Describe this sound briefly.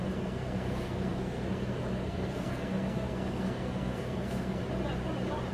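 Steady idle of a New Flyer C40LF city bus's CNG engine, heard inside the cabin while the bus stands at a stop, with an even low hum.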